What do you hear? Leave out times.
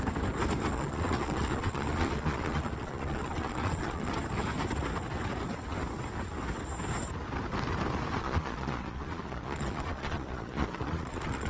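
Car engine and exhaust noise, loud and steady, with wind buffeting the microphone.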